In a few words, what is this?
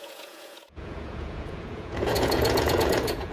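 sewing machine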